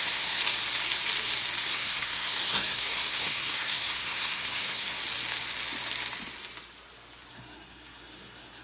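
Chicken breasts searing in a hot pan: a loud, steady sizzle that fades out about six and a half seconds in, leaving only a faint sound.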